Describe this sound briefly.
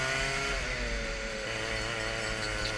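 Onboard sound of a two-stroke racing kart engine under load, its buzzing note climbing steadily as the kart accelerates.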